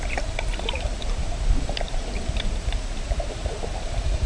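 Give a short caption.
Muffled underwater water noise.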